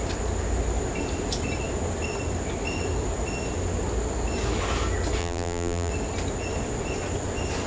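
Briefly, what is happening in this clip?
Backyard ambience: a steady high-pitched insect drone, with strings of short repeated chirps throughout and a few sharp clicks scattered across it.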